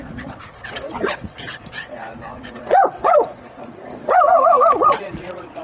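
A dog gives two quick yips about three seconds in, then a longer whining cry that wavers up and down several times.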